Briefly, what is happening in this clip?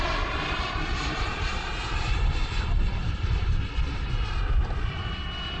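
Xicoy X-45 model gas turbine in a 3D-printed RC jet flying past: a steady high whine over a jet roar, with a sweeping, phasing sound.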